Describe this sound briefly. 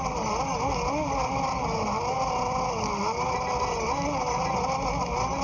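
Polaris RZR 800 side-by-side's twin-cylinder engine running as it drives along a rough dirt trail. Its pitch wavers up and down continually with the throttle, over a steady low rumble of wind and trail noise on the microphone.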